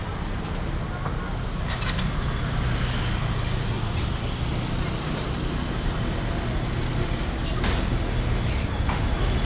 Dexing Rd., Huwei Township - Walking in the market
Walking in the market, motorcycle, Vendors, Helicopter sound
Huwei Township, Yunlin County, Taiwan, 3 March 2017